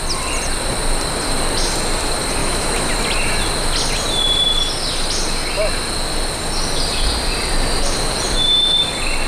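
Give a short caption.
Outdoor nature ambience: insects keep up a steady high-pitched drone while birds give many short, quick chirps and a few brief whistles, over a soft hiss.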